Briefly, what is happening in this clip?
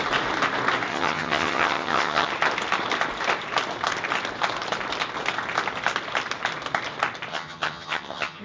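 Audience applauding.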